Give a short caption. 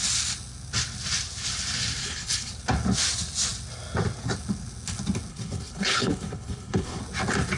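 A large box and its packing being handled: scattered knocks and taps.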